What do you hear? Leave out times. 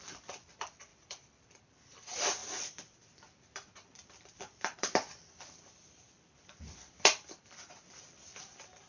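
A Hot Wheels toy car's blister pack (plastic bubble on a cardboard card) being worked open by hand: scattered crinkles and clicks of plastic and card.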